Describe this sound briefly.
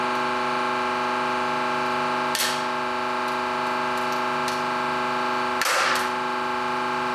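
Hydraulic press running with a steady hum while a pine board bends under the ram and gives off a few sharp cracks at intervals.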